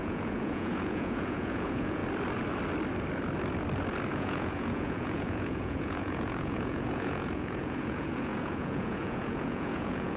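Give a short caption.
CH-53E Super Stallion heavy-lift helicopter hovering directly overhead: a loud, steady roar of its three turboshaft engines and main rotor, heard from beneath the aircraft.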